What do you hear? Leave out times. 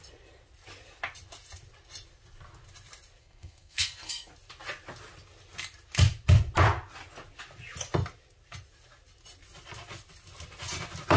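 Irregular knocks, clinks and short scrapes of kitchen utensils and dishes being handled during fish preparation.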